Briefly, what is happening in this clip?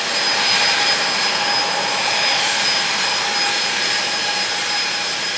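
Boeing 737-800's CFM56-7B turbofan engines running at taxi power: a steady jet whine over a rushing noise.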